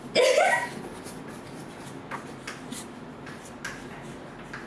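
A short voice sound about half a second in, then faint rustling with a few small clicks.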